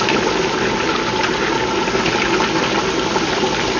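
Sliced peppers and onions cooking in a wet sauce in a frying pan on an electric stove: a steady sizzle with a few faint crackles.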